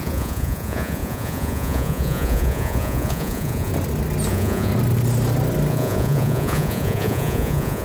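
Street traffic: a motor vehicle's engine running on the street, its low rumble growing louder about halfway through and staying up for a couple of seconds.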